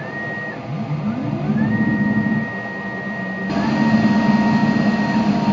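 Small CNC lathe's axis drive motors whining through rapid moves. There are several rising whines that level off into a steady high tone, over a lower hum, and the sound gets fuller from about four seconds in as the turret swaps the threading tool for the drill.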